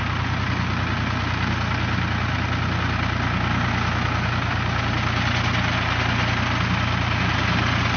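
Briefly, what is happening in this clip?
Farm tractor engine running steadily while mowing.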